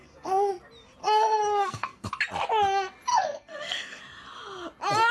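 Baby laughing hard: runs of quick high-pitched ha-ha pulses and long held notes, with a breathy gasping stretch about four seconds in.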